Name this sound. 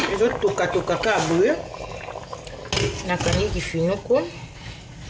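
pot lid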